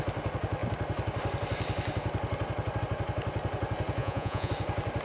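Motorcycle engine running at low revs with a steady, even pulse of about ten beats a second.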